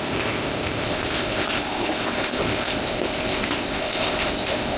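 Scattered light clicks and knocks, about one every second, from a wooden spit with a whole roasted pig on it being handled. Short bursts of faint, high insect chirping come and go behind them.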